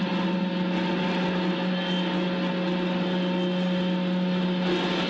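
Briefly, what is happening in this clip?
Amplified prepared guitar and bass guitar in free-improvised noise.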